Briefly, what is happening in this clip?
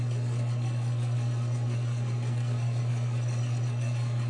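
Metal lathe running steadily with a strong low hum from its motor and drive, while the tool is fed along the spinning workpiece on a turning pass.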